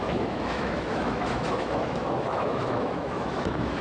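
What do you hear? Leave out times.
Steady rumbling din of a bowling alley.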